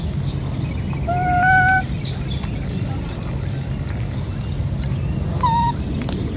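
Baby monkey giving two short, high coo calls: the first about a second in, stepping slightly up in pitch, the second shorter and higher a little before the end. A steady low background rumble runs underneath.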